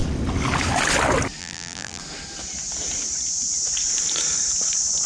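Shallow seawater sloshing as someone wades through a rocky tide pool. It stops abruptly about a second in, leaving a quiet, steady high-pitched insect drone.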